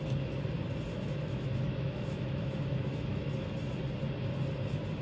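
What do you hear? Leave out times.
Steady low mechanical hum with a faint hiss above it.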